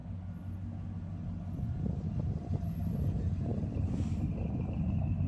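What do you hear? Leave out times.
Engine of a 1940s coupe hot rod running at low speed as the car rolls slowly past.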